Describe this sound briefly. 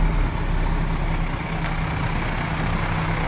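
Fire truck engines running steadily as the trucks roll slowly past close by, a low, even drone.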